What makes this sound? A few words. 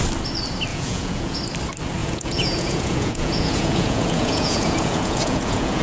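birds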